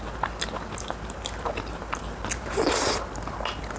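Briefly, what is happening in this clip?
Close-miked chewing and biting while eating mutton curry with rice: many small wet mouth clicks, with a few louder, longer bites spread through.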